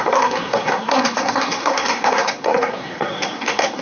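Irregular small clicks and rattles of plastic and metal parts as the ring light's phone holder is worked and tightened onto its ball-head mount by hand.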